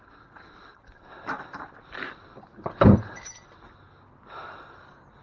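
Several knocks and clatters, with one heavy thump about three seconds in as the loudest sound.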